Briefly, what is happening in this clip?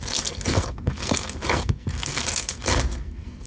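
Clear-base slime packed with bingsu beads being squished, stretched and folded by hand.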